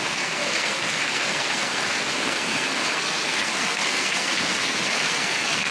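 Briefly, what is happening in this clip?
Hailstorm with rain: a steady hiss of precipitation falling on grass, wooden decking and pavement, with faint scattered pattering.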